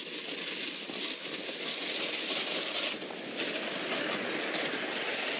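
A loaded hard-shell ice-fishing sled dragged over crusty snow, with boots crunching alongside: a steady scraping hiss that grows louder about three and a half seconds in as the sled passes close by.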